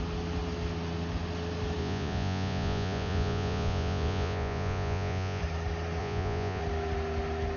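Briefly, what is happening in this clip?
Ride-on power trowel's engine running steadily as its rotating blades smooth wet concrete.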